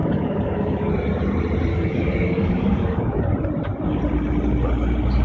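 Road noise of a moving car: a steady rush of tyres, engine and wind, with a deep rumble that grows louder about four seconds in.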